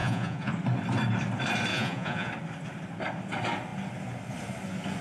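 Kobelco crawler excavator's diesel engine running steadily as the arm and bucket move, with irregular clanks and rattles over the low engine note.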